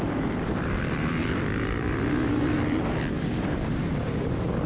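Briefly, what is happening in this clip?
Off-road motorcycle engines: the rider's own dirt bike revving up and down through the gears, with other dirt bikes running close around it in a crowded race start, heard from a helmet-mounted camera.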